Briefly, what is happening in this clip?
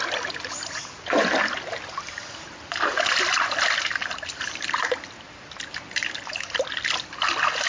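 Water splashing and sloshing as a whole fish is rinsed by hand in a shallow stream.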